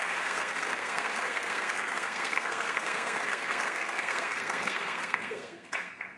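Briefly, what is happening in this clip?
Audience applauding steadily.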